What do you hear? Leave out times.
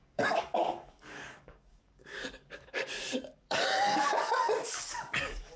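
A person coughing several times.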